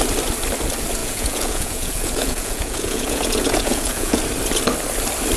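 Steady rushing and rattling of an electric mountain bike ridden down a dirt trail: tyres rolling over dirt and rocks, with scattered short knocks from the bike.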